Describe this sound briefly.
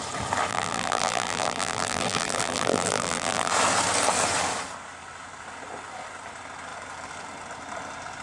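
Land Rover Discovery 4 driving off-road through water.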